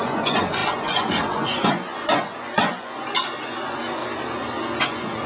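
A run of sharp metallic clicks and clinks as quarters are fed into a wall-mounted coin-operated vending machine and its coin mechanism works, with a few louder clunks in the second half.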